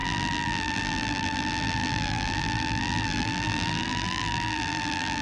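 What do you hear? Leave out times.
GEPRC CineLog35 cinewhoop FPV drone's motors and ducted propellers giving a steady high whine that rises and dips slightly in pitch with throttle, over a low rushing noise of prop wash. Heard from the GoPro mounted on the drone.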